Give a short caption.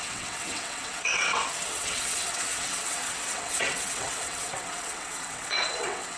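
Chopped tomato and browned onions sizzling in a stainless steel frying pan while they are stirred with a wooden spatula.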